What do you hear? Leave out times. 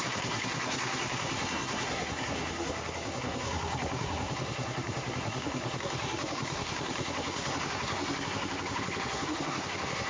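Xingtai 180 minitractor engine running with a fast, even chugging as it pulls a trailer heavily loaded with hay rolls.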